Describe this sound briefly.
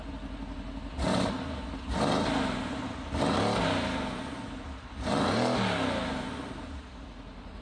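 Mercedes-AMG GT R's twin-turbo V8, with catless downpipes and a valved aftermarket exhaust, idling and revved in about nine short blips, the revs rising and dropping back each time.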